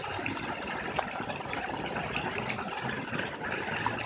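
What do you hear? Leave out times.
Steady splashing of a dolphin-shaped fountain's water jet falling into a shallow wading pool.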